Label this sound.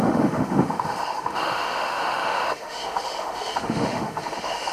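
wind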